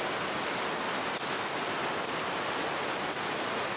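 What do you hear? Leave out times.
Light rain falling steadily, an even hiss with scattered individual drops ticking through it.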